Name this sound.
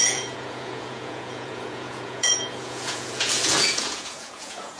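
spoon and bowl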